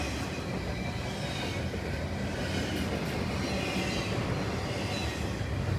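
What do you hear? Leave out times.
CN double-stack intermodal freight train's well cars rolling past: a steady rumble of wheels on rail with a regular beat of clatter as wheels cross the rail joints.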